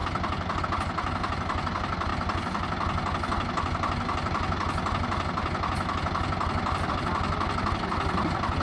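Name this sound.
tractor engine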